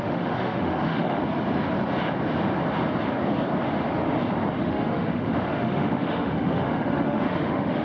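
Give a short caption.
Boeing 737-800 airliner's twin CFM56-7B turbofan engines running as it climbs steeply and banks overhead: a loud, steady jet noise with faint steady high tones above it.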